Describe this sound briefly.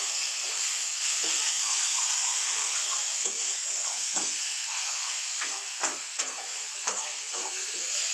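Masala sizzling as it is fried down in an aluminium kadai on a gas stove, with a metal spoon scraping and knocking against the pan as it is stirred.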